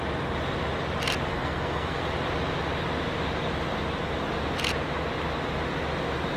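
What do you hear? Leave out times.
Heavy machinery's diesel engine running steadily with an even low throb.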